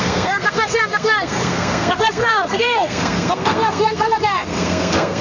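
Men shouting short, loud calls several times, each call rising and falling in pitch, over the steady low running of a fire engine.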